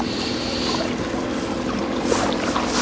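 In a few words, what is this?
boat engine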